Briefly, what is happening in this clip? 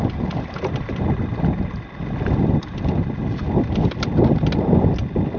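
Wind buffeting the microphone over lapping water, with knocks, rustles and clicks as a walleye is netted and handled in a rubber landing net aboard an aluminum boat. A faint steady whine sits underneath.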